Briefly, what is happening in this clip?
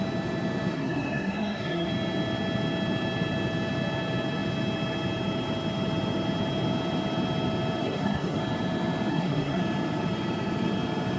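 Helicopter in flight: a steady, loud rotor and engine rumble with several high, steady whining tones over it.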